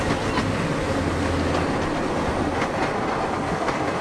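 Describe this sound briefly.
Miniature park railway heard from an open carriage: the steady rumble and clickety-clack of its wheels running on the narrow-gauge track.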